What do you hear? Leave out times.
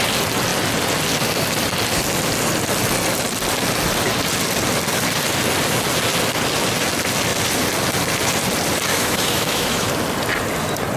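Tomatoes and onions sizzling in a small metal pot over a wood fire.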